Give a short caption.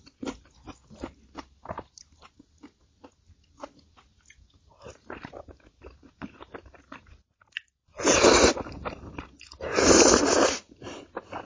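Close-miked mukbang eating: crisp crunching and biting, many quick small crunches.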